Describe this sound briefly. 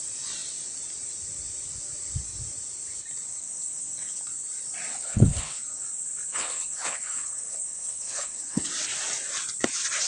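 Insects shrilling steadily at one high pitch.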